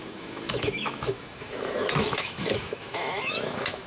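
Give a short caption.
Small birds chirping again and again in the background, over scattered clicks and rustles from a fishing rod and its line being handled and threaded through the guides.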